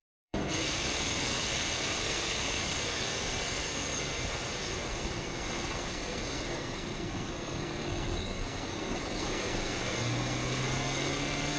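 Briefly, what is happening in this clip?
Supercharged Chevrolet Camaro SS V8 accelerating hard, its engine note climbing in several steps as it shifts up through the gears. After a sudden cut, the same car is heard at speed from a camera on its front grille.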